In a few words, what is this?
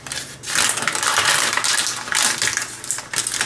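knife cutting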